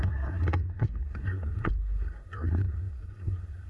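Wind rumbling on the microphone of a camera mounted at the bow of a rowing eight, with water lapping against the hull and a scatter of sharp knocks and clicks from the boat.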